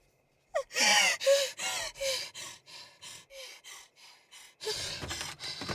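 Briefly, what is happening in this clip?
A woman gasping and panting in panic, in repeated ragged bursts, with scattered thunks and clicks of things being handled.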